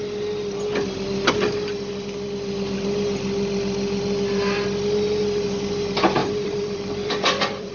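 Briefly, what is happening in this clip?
Crawler excavator running under load with a steady hum, and repeated sharp knocks while the bucket digs.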